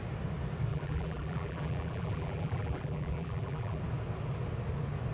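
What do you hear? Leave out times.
Steady low rumble of a moving truck's engine and road noise, heard from inside the cab.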